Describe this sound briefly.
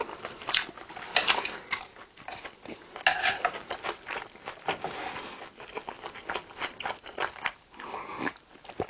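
Close-miked chewing and slurping of japchae (sweet-potato glass noodles with vegetables and beef): irregular wet mouth clicks and smacks.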